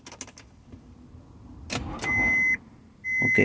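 Light clicks as the key in the 2002 Acura MDX's ignition cylinder is touched, then two steady high-pitched tones from the car of about half a second each, a second apart. This happens as the worn ignition switch loses contact at a touch: the owner calls it classic of a faulty ignition switch.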